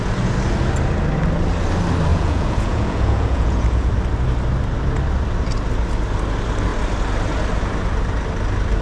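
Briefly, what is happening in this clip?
City road traffic at an intersection: a steady low rumble of cars passing and idling.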